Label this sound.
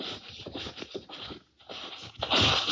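soundtrack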